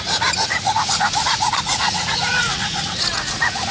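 Rottweiler panting rapidly at its handler's feet, about five quick breaths a second.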